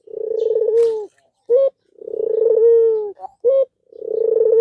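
Albino puter dove (domestic collared dove) cooing. It gives three long, low, rolling coos, each followed by one or two short clipped notes, in a steady rhythm about every two seconds.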